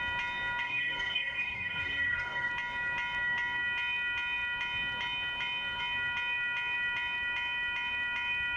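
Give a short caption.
Railroad grade-crossing warning bell ringing with a fast, even repeat while the crossing gates are down, warning of an approaching train.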